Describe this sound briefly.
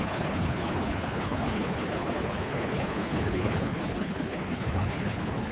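Sea surf washing and breaking against a rocky shore, with wind buffeting the microphone.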